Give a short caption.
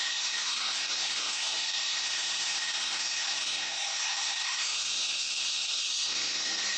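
Motorised saw head of a gantry log mill cutting lengthwise through a large log.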